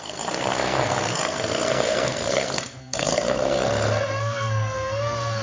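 Loud, steady noise of power tools working steel: an air-hose-fed hand tool, then after a brief break about two and a half seconds in, a hand grinder whose whine wavers in pitch.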